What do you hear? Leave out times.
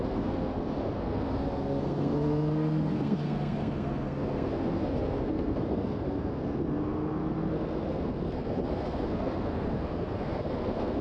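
Steady road and wind noise of a car driving along.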